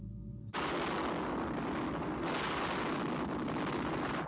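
A low drone cuts off about half a second in to a sudden, loud, sustained rush of rumbling noise: the blast of a volcanic eruption. Near the end the rumble drops away, leaving a thinner hiss like TV static.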